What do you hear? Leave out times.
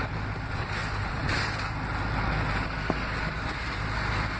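Interior ride noise of an Orion VII CNG transit bus under way: a steady engine and road rumble with a low hum, broken a few times by sharp clicks.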